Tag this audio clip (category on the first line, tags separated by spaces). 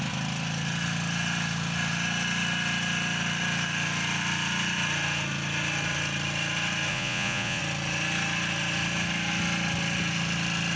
Sound effects > Other mechanisms, engines, machines
engine motor rev shutoff start